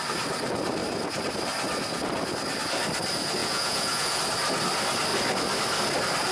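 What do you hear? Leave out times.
Passenger coach rolling at speed, heard from inside: steady rattle and clickety-clack of wheels on rail joints.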